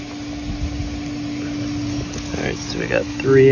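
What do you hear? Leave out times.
Hand digging into sandy soil and pine needles to uncover a redfoot tortoise nest: soft scraping and rustling under a steady low hum.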